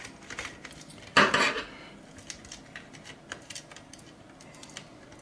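Clicks and light clatter of small hard parts as a multimeter's circuit board and plastic case are handled and lifted apart, with one louder clatter about one and a half seconds in.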